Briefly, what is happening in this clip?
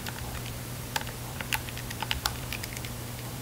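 Soft, irregular clicks of keys being pressed as a calculation is keyed in again to check the result, over a faint low steady hum.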